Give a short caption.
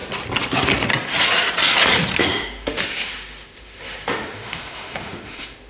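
Cardboard packing being pulled and pried out of a stapled shipping box with a screwdriver: irregular scraping, rustling and tearing of cardboard.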